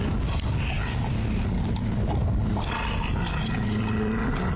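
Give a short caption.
Wolves growling and snarling over raw meat: a loud, continuous low growl from the pack guarding its food.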